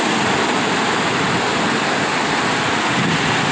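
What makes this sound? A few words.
ocean waves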